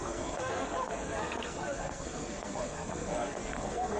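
Indistinct chatter of several people, with scattered sharp clicks and knocks.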